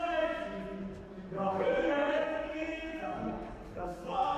Helsinki, Finland - Temppeliaukio (Rock) Church